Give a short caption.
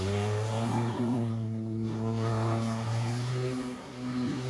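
An old sedan's engine revving hard again and again as the car spins donuts in snow.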